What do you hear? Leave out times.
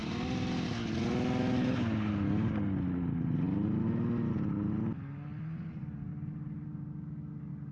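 Older Ski-Doo snowmobile's two-stroke engine running under throttle.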